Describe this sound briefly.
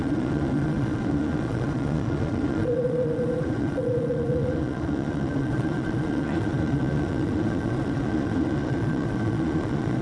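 Rolls-Royce RB211 turbofan engines of a Boeing 757-200 heard inside the cabin during the climb: a steady drone with a low hum and a thin high whine.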